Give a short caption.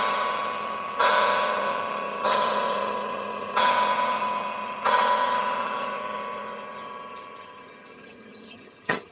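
Vintage 'President' 31-day pendulum wall clock striking on its chime: one ringing strike.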